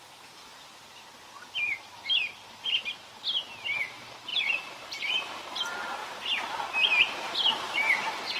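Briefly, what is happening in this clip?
American robin singing: bouts of short, clear whistled phrases repeated in quick succession, with pauses between the bouts.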